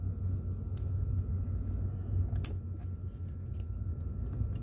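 Scattered light clicks and ticks of hands and a small tool working at a wiring connector in an engine bay, with one sharper click about two and a half seconds in, over a steady low hum.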